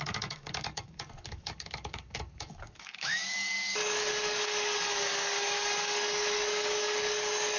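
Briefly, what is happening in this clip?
Several irregular clicks and knocks of small parts being handled.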